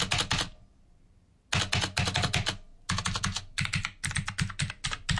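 Battletron budget mechanical keyboard with blue switches typed on rapidly: three quick runs of clicky keystrokes, the first broken off by a pause of about a second.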